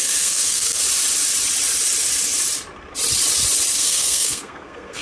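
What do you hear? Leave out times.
Sandpaper held by hand against a wooden vase spinning on a wood lathe, making a steady hiss.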